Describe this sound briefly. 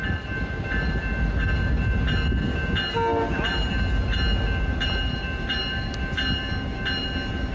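EMD SD9 diesel locomotive with its 16-cylinder 567 engine rumbling as it works toward a grade crossing, sounding its multi-chime horn in four blasts.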